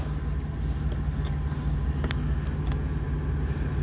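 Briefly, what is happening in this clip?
Plastic fork scraping and tearing at the plastic packaging on a cardboard box.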